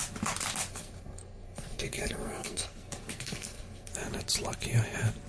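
Popcorn being chewed, with crunchy clicks and crinkling strongest in the first second, alongside soft whispering.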